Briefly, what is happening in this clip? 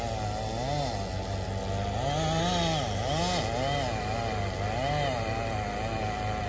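Two-stroke chainsaw cutting into a tree trunk, its engine pitch rising and falling over and over as the chain bites into the wood and frees up again.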